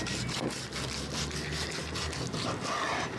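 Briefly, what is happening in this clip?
Large Giesser knife sawing back and forth through a thick grilled steak on a wooden cutting board, in repeated rubbing strokes with occasional sharp taps.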